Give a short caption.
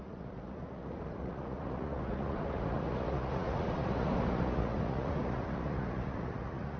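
Ocean surf.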